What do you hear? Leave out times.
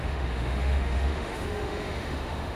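A steady, dense rumbling noise, heaviest in the deep bass.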